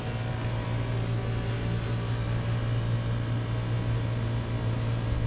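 Steady low machinery hum under an even hiss, the constant drone of a shop's cooling or ventilation equipment.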